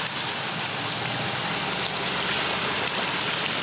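Range Rover driving slowly through a muddy, water-filled track: a steady rush of tyres through water and mud over the low run of its engine.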